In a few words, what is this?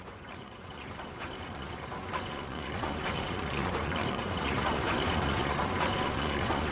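machine noise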